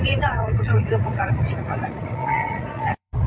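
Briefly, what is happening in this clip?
Steady low drone of a car's engine and road noise heard from inside the moving car's cabin, under people talking.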